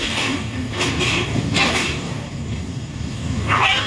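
A Japanese Spitz struggling while held down, making short scuffling, rustling bursts, with a brief whimper near the end.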